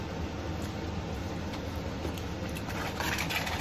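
Close-up chewing and mouth sounds of someone eating, with a cluster of small wet clicks in the last second, over a steady low hum.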